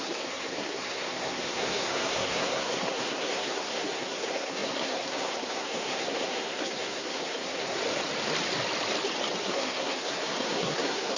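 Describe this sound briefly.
A fast-flowing river rushing steadily.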